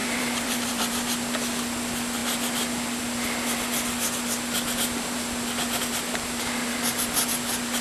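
Pencil lead scratching faintly across sketchbook paper in short, uneven strokes, over a steady low hum.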